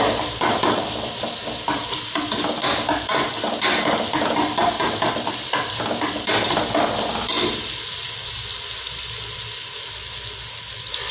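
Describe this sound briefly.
Browned onion pieces frying in hot oil in an aluminium pressure cooker, a steady sizzle with a steel ladle stirring and scraping, clinking against the pot in quick runs.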